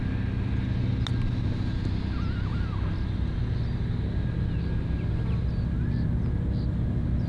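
One crisp click of a 52-degree wedge striking a golf ball on a short bump-and-run chip, about half a second in. Under it runs a steady low rumble.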